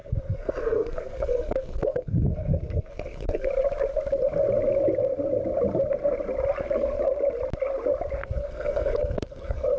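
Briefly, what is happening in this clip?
Underwater pool sound picked up by a submerged camera: muffled swirling and bubbling of water stirred by swimmers, with scattered knocks and a steady hum under it.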